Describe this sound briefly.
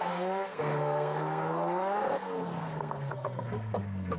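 Car engine revved hard.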